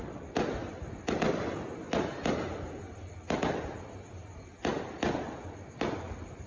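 Aerial fireworks bursting overhead: about a dozen sharp bangs, roughly one every half second to second, some in quick pairs, each followed by a short fading tail.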